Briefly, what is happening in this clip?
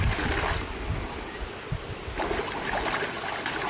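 River water flowing and trickling, with scattered splashes and sloshes from a brown bear wading and nosing in the shallows.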